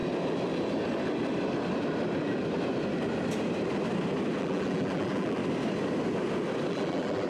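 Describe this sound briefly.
Mixed freight train's tank cars and covered hoppers rolling past at close range: a steady, loud rumble and rattle of steel wheels on the rails.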